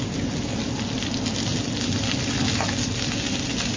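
Sardines frying in oil on a bed of curry leaves in a non-stick pan: a steady sizzle with scattered sharp crackles, one louder pop about two and a half seconds in, over a low steady hum.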